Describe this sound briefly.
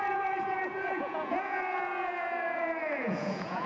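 Crowd cheering and shouting encouragement, many voices at once with long drawn-out yells.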